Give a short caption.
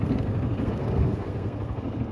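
A vehicle's engine runs steadily and is heard from on board, with a continuous low rumble of engine and road noise. The engine note rises and falls a little.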